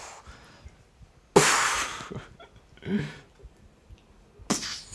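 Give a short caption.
A young man making breathy, hissing mouth noises in three separate bursts.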